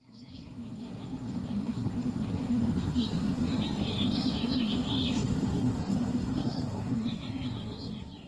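Birds chirping over a steady low hum and background noise. The sound fades in about half a second in and fades out near the end.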